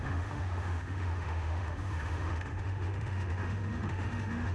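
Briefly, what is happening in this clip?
Onboard sound inside a Trophy Truck's cab at racing speed: the engine runs hard, its revs rising and falling several times.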